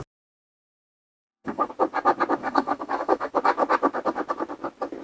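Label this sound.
scratch card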